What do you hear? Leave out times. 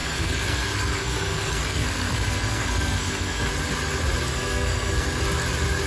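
Stir-fry of pork belly, chillies and mushrooms cooking in a wok under a glass lid: a muffled sizzle over a steady low hum.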